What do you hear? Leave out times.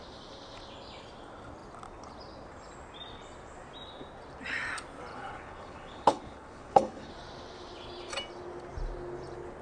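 Birds chirping over steady outdoor background noise, with a few sharp clinks of cutlery on ceramic plates.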